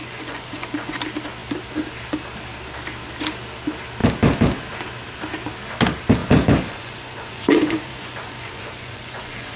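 Lye solution trickling from a plastic pitcher into a plastic tub of soapmaking oils, with soft patters and drips, then several sharp plastic knocks and clunks in quick clusters around the middle as the pitcher taps against the tub and is set aside.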